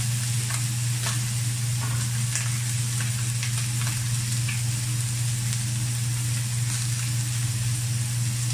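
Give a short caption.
Ground pork with tomato and onion sizzling in a non-stick wok, with scattered small pops, over a steady low hum.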